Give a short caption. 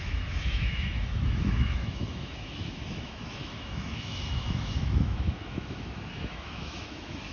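Twin-engine airliner's jets at takeoff power: a steady rush with a high whine, slowly fading as the plane climbs away.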